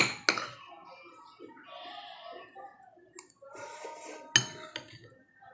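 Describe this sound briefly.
Metal spoon clinking against a plate while eating.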